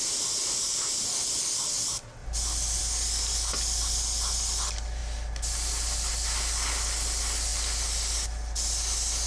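Airbrush spraying olive drab paint in bursts, a steady hiss cut by three brief pauses on the trigger. A low steady hum starts about two seconds in.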